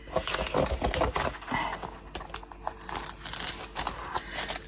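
Plastic backing strip being peeled off the double-sided tape along the edge of a diamond painting canvas, with irregular crackling and crinkling of the plastic film.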